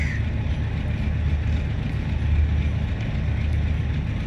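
Diesel locomotive engines running with a steady low hum. A brief high chirp comes at the very start.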